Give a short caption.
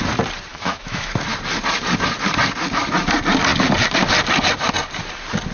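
Folding hand saw cutting through thin dry wooden poles laid across a log, a long run of back-and-forth strokes.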